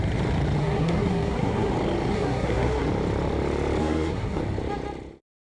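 Motorcycle engine running as the bike rides along, its pitch shifting slightly, mixed with a steady rush of road noise. It cuts off abruptly about five seconds in.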